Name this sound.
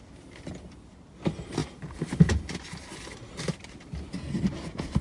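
impact driver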